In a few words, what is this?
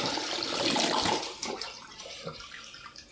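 face washing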